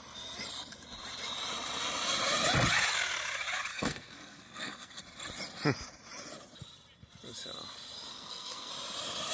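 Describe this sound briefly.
Electric RC monster trucks driving hard on a dirt and grass field, their motors whining up and down as the throttle changes, with several sharp thumps as trucks land jumps or hit the ground.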